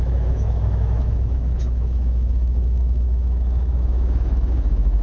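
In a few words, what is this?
semi truck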